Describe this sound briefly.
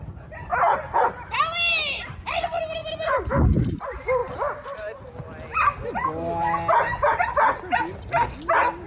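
A 9-month-old German Shepherd barking in quick runs of sharp barks, broken by a few high rising-and-falling whines, during bite-work against a decoy.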